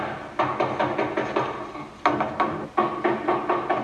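Rapid knocking on a wooden door, in three quick runs of strokes.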